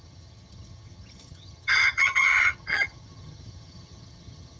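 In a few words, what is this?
rooster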